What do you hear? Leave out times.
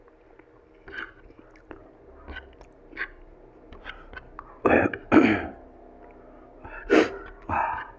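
Close-up eating sounds of a man eating pork with his hands: soft chewing and small wet mouth clicks.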